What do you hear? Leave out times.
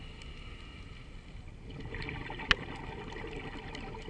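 Muffled underwater sound picked up through a sealed action-camera housing.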